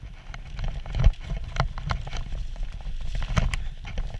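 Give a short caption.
Orbea Rallon mountain bike ridden fast down a rooty dirt trail: a steady low rumble of tyres and wind on the body-mounted microphone, broken by frequent clattering knocks and rattles as the bike hits bumps.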